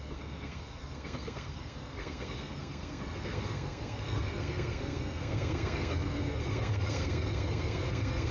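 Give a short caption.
Intermodal container freight train wagons rolling past.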